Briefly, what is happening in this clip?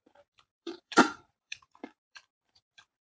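Close-up mouth sounds of eating a fried chicken leg: scattered wet smacks and clicks of chewing.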